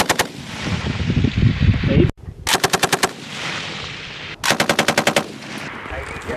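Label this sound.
machine gun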